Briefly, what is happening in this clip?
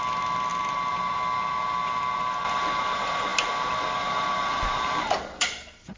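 Milling machine spindle running with a drill bit in its chuck, drilling out a threaded hole deeper before tapping.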